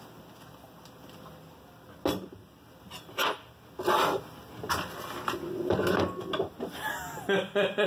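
Handling noise on a workbench. A sharp knock about two seconds in, as a glass olive-oil bottle is set down, is followed by scattered clunks of utensils and a bowl being moved, and a quick run of short taps near the end.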